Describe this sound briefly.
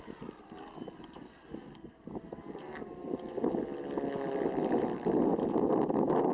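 Radio-controlled helicopter flying 3D aerobatics overhead, the pitch of its rotor and motor sliding up and down.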